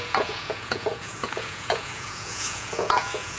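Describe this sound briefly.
Beef and broccoli stir fry sizzling in a hot pan while being stirred, the utensil clicking and scraping against the pan. A few sharp knocks come first.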